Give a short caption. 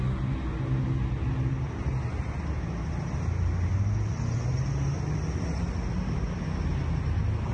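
Street traffic: cars and other motor vehicles driving past, a steady mix of engine and tyre noise with engine pitches rising and falling as they go by.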